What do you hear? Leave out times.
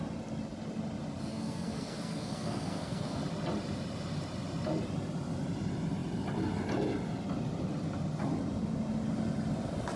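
Amphibious excavator's diesel engine running steadily as the machine comes in, growing somewhat louder.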